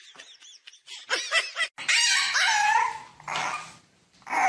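A puppy whining and yelping in short cries that bend up and down in pitch, louder from about two seconds in.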